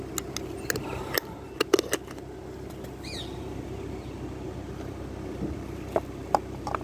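A steady low mechanical rumble, with scattered sharp clicks and taps, most of them about a half to two and a half seconds in and a couple more near the end. A brief high chirp sounds about three and a half seconds in.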